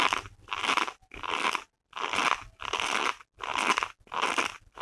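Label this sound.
fingernail scratching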